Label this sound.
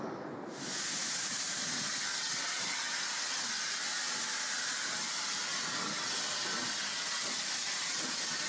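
steam locomotive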